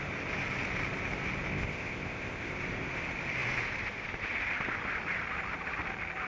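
Go-kart running on track, heard from on board: a steady hiss of wind and driving noise over a low engine drone, with no clear rise or fall in revs.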